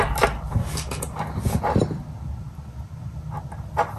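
Small beads being threaded by hand onto memory wire: a few faint, scattered clicks and light rustles.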